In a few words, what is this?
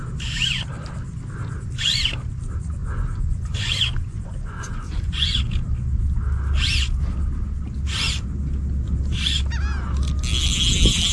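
fishing reel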